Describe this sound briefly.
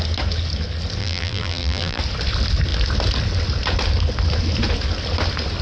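Backyard rink ice cracking and popping under pressure as it is flooded in the cold.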